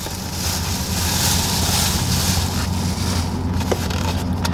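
Steady low hum of a car idling, heard from inside the cabin, with a hiss that swells in the middle and two light clicks near the end.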